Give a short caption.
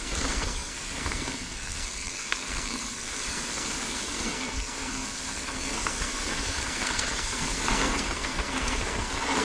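Mountain bike descending a dirt trail: wind rushing over the camera microphone, with tyres rumbling over the dirt and the bike rattling over bumps.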